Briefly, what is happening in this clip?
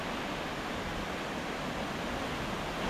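Steady rush of sea surf on a beach.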